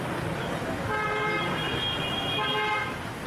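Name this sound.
vehicle horn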